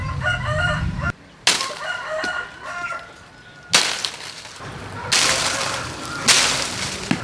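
A rooster crows twice in the background, then come several sharp knocks, the loudest near the end.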